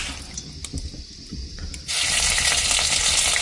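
Spices dropped into a little hot oil in a black iron wok over a wood fire: a loud sizzle starts suddenly about halfway through and keeps going as a spatula stirs them.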